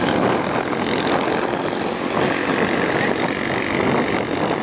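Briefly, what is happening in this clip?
Steady small-engine drone with wind rushing past, as of a motorcycle being ridden along at an even speed.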